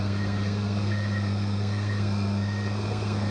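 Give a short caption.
Komatsu D51EX crawler dozer's diesel engine running steadily as it backs up, its reverse alarm beeping at a steady pace and growing fainter.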